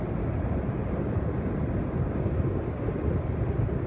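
Jet ski running at speed over open water: loud, steady wind rush on the microphone mixed with the hull's water noise and the watercraft's engine.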